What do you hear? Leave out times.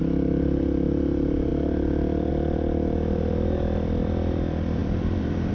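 Off-road machine's engine running under load on a trail, its pitch rising and falling with the throttle.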